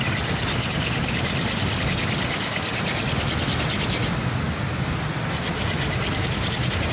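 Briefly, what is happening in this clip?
Hand drill friction fire: a mugwort (Artemisia vulgaris) spindle spun between the palms, grinding into a wooden hearth board to build up heat for an ember.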